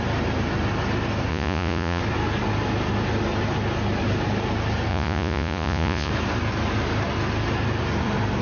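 A steady, low engine drone with road traffic noise, holding an even level throughout.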